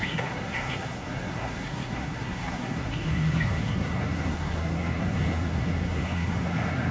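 Distant city noise: a steady hum of far-off traffic with scattered faint high chirps. A low, steady vehicle engine drone comes in about two and a half seconds in and holds.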